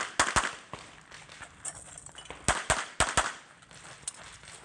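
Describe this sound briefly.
Pistol shots fired in quick strings during a practical shooting stage.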